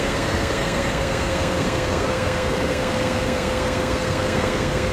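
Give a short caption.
Radio-controlled model airplane in flight, heard from a camera mounted on the airframe.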